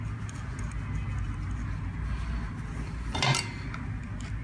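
A single sharp metallic clink about three and a half seconds in, as steel needle-nose pliers meet the aluminium hot-end heater block, over a low steady hum and faint handling ticks.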